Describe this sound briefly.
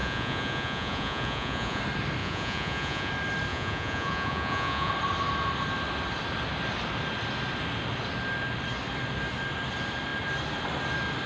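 A machine motor running steadily: an even rushing noise with a constant high-pitched whine over it.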